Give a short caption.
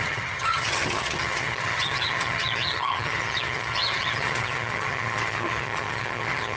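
Geese pecking at feed on brick paving: scattered short clicks and taps of bills striking the brick, a few of them louder, over a steady background hiss and low hum.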